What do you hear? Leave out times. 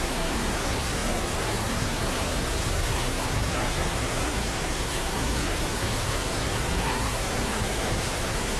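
Steady background hiss from the narration microphone with nothing else going on: room tone between spoken instructions.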